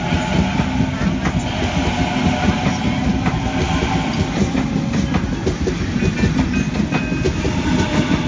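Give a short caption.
Sydney Trains Waratah electric train moving past the platform, a continuous rumble with wheels clicking over the rail joints and steady tones above it.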